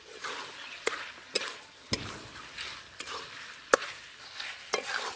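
A flat metal spatula scraping and clinking against a metal kadai as chicken is stirred and fried in its spice masala, with sharp clinks about once a second over a steady sizzle. The chili powder is being worked into the frying chicken.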